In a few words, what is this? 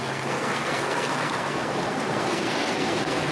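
sea waves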